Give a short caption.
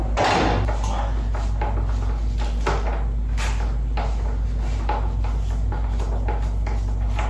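Light, irregular clicks and knocks of hand tools on metal as the oil drain plug is worked from under a car.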